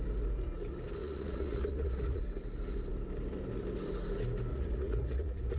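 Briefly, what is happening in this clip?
Kubota B2601 compact tractor's three-cylinder diesel engine running steadily while the tractor drives slowly with a log held in its front grapple.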